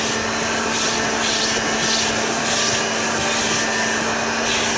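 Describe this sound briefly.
HondaVAC built-in vacuum in a 2014 Honda Odyssey running steadily, a constant hum under the rush of air, as its nozzle is worked over the carpet picking up spilled debris.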